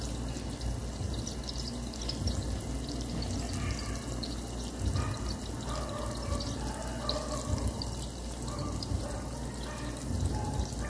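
Pork belly adobo sizzling and bubbling in its oil and sauce in a nonstick frying pan, a steady faint crackle as the fat renders out of the pork.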